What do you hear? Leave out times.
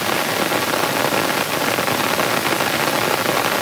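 Heavy rain pouring down in a dense, steady rush.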